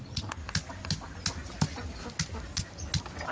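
Stone pestle pounding garlic cloves and ginger on a flat stone grinding slab: a steady run of sharp knocks, about two to three a second, as the cloves are crushed.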